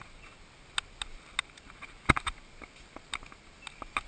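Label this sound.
zip line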